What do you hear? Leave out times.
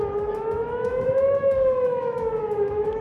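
Outdoor tornado warning siren wailing, one steady tone whose pitch drifts slowly up and down. It sounds for a tornado warning.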